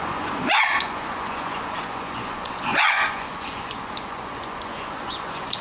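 Bedlington terrier barking twice, about two seconds apart, each bark short and rising in pitch.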